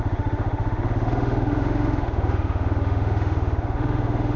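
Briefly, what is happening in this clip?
2020 Royal Enfield Himalayan's 411 cc single-cylinder engine running steadily under load as the motorcycle climbs a steep dirt trail section.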